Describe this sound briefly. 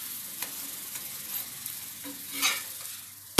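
A corn-flour roti sizzles in a little oil or ghee on a hot iron tawa while a steel spatula presses it down.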